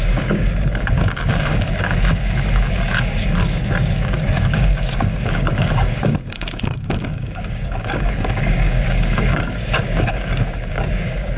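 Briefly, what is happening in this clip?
Wind buffeting the microphone of a camera mounted on a hang glider in flight: a loud, steady low rumble of airflow.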